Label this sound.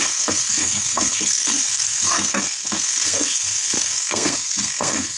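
frying onions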